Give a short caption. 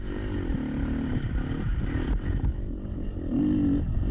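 Dirt bike engine under way, revving and easing off as the throttle is worked, with wind rush on the microphone.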